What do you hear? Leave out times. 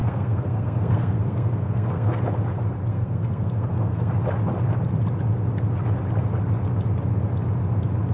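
Underwater ambience from a film soundtrack: a steady low rumble with faint scattered bubbling and small pops.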